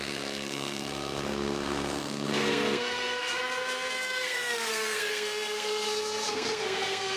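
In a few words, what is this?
motorcycle engine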